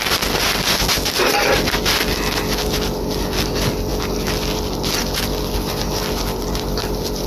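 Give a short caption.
Instant ramen cup being handled: scattered small clicks and taps.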